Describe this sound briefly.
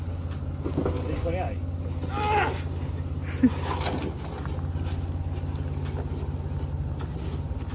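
An engine idling steadily under the whole scene.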